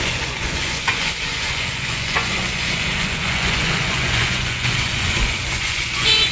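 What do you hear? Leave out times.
Oil sizzling in a large flat wok while a metal spatula scrapes and stir-fries cabbage, bean sprouts and greens.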